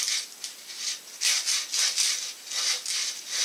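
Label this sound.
sand cloth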